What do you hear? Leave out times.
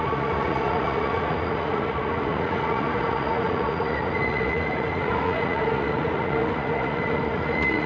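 New York City subway 7 train pulling into the station.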